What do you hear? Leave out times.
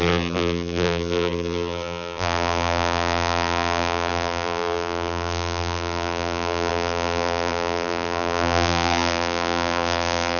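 Diesel engines of heavy off-road trial trucks revving and labouring under load as they crawl over steep dirt obstacles, the engine note rising and falling with the throttle.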